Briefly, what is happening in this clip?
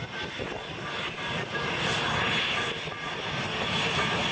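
Boeing F/A-18 Hornets' twin General Electric F404 turbofan engines running at taxi power.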